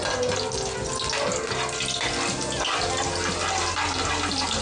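Steel spoon stirring cumin seeds in hot oil in a stainless steel pan: a steady sizzle with repeated clinks and scrapes of the spoon on the pan.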